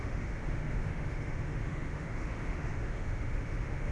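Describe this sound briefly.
Steady rumble of a vehicle driving at speed, heard from inside its cabin: engine hum and tyre and road noise.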